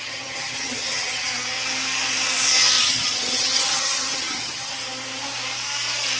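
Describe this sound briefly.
HO-scale model train running on the layout's track, a steady electric motor whine with rolling wheel noise.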